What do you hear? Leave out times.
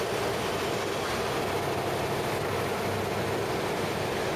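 Steady, unbroken city background rumble from an open-air vantage point over a construction site next to a railway station, with no distinct events standing out.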